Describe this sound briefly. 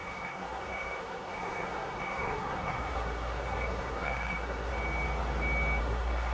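Skip loader lorry reversing.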